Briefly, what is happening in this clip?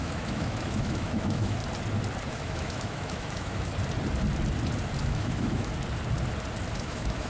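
Steady rain falling on wet cobblestones and into shallow puddles, individual drops ticking through a constant hiss.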